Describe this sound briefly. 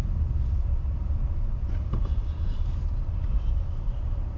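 Steady low rumble of road noise inside a car cabin as the car drives over an unpaved dirt road, with a few faint brief knocks from the bumps.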